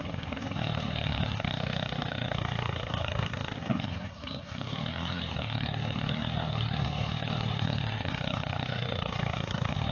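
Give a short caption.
Tractor engine running steadily with a low, even drone.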